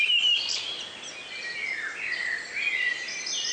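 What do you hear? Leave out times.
Several birds singing and chirping, many overlapping short warbling notes, over a faint outdoor background.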